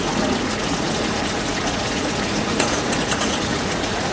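Thick curry gravy simmering in a pan, a steady bubbling sizzle, with one faint tap near the middle. The gravy has cooked down nearly dry, so it is close to done.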